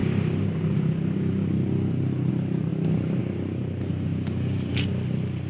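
An engine running steadily with a low hum that slowly fades away, with a few faint sharp clicks in the second half.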